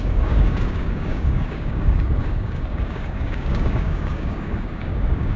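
Wind buffeting the microphone on a moving bicycle: a steady rushing noise with uneven low rumbling gusts.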